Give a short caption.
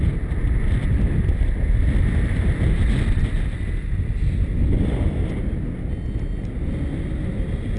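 Airflow buffeting the microphone of a camera on a paraglider in flight: a gusty rumble that swells and dips.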